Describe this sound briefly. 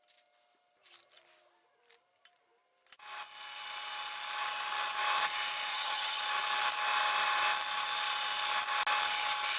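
Light clicks, taps and scraping strokes as an aluminum sheet is handled and marked out with a marker along a ruler.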